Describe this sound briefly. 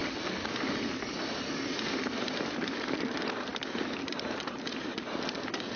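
Mountain bike riding fast down a dirt race trail: knobby tyres rolling over dirt and roots, with the chain and frame clattering and rattling in a dense, irregular stream of clicks over steady rushing noise.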